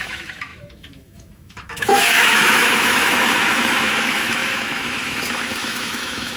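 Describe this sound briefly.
Ingredients going into hot oil in a large cooking pot.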